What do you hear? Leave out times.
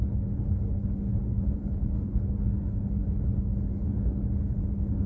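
Steady low rumble of a container ship's machinery under way, with a constant hum.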